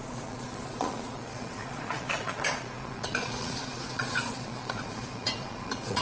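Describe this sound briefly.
A metal spoon stirring hot diced mirepoix (celery, carrot and onion) in a stainless steel pot, with repeated scrapes and clicks against the pot over a light sizzle from the cooked vegetables.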